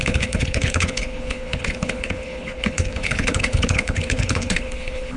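Typing on a computer keyboard: a quick, uneven run of keystroke clicks as a password and its confirmation are entered.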